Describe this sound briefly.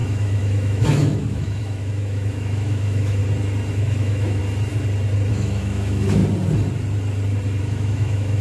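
Semi-automatic hydraulic single-die paper plate machine running: a steady low hum from its hydraulic pump motor.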